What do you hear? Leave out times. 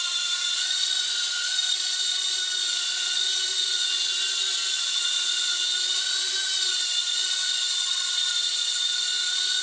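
Blade Inductrix 200 quadcopter's four brushless motors in ducted fans spinning up as it takes off.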